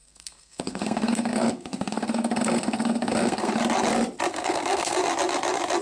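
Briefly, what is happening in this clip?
A few scattered clicks and knocks.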